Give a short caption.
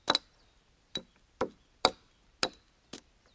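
Hatchet chopping into a fallen, lichen-covered log.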